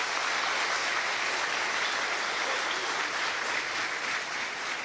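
Large seated audience applauding, a dense steady clapping that eases off near the end.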